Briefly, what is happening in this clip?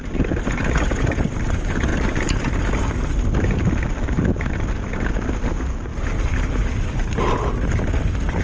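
Wind buffeting the microphone and the rattle and tyre noise of a retro downhill mountain bike riding fast over a leaf-covered dirt trail, with many small knocks from the bumps.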